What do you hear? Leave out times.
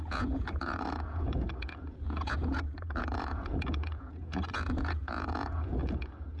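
Single scull being rowed hard.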